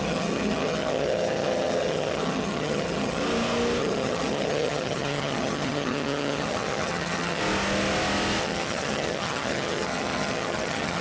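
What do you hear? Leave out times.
Chevy 350 small-block V8 with MSD Atomic EFI running on an engine dyno.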